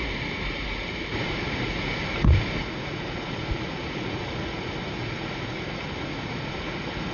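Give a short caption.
Whitewater rapid rushing steadily, broken by several sharp knocks.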